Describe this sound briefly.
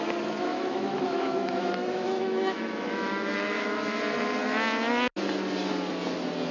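Engines of several racing motorcycles, each pitch rising and falling as the riders shift and brake through the corners.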